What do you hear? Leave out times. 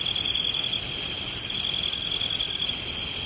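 A steady, high-pitched insect chorus trills.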